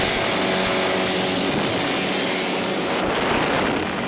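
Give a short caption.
Motorboat engine running steadily at speed with the rush of water along the hull.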